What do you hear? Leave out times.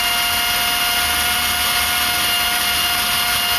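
The 12-volt DC motor of an old Hilti cordless drill running with no load, fed through a buck converter from an 18 V battery. It gives a steady whine that rises in pitch in two steps as the converter is turned up toward about 12 volts across the motor.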